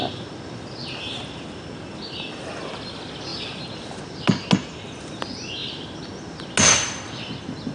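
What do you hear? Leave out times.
Sledgehammer striking the drive cap on a steel well pipe, driving a sand point deeper into the ground.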